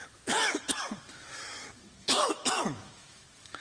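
A man clearing his throat twice, once about half a second in and again just past two seconds, the second time with a steeply falling pitch.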